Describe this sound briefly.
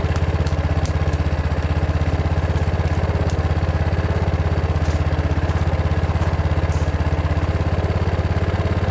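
Bashan 250 Chinese ATV engine idling steadily.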